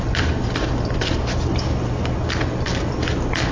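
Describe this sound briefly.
A deck of tarot cards being shuffled by hand, with cards dropping from hand to hand in irregular soft clicks and slaps. A faint steady low hum lies underneath.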